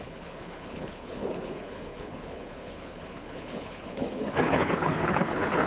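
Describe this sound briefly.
Thunder during a snowstorm (thundersnow).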